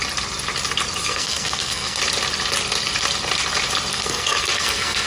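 Food frying in hot oil in a plov kazan: a steady sizzle with dense crackling spatter.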